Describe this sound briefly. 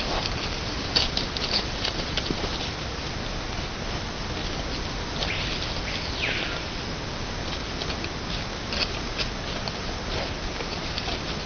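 Peccaries foraging in dry leaf litter: scattered rustles, clicks and crunches from hooves and feeding on fallen açaí, over a loud steady hiss from the trail camera's microphone.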